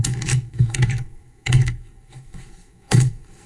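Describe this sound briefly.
Computer keyboard keys tapped in short, irregular clusters of clicks.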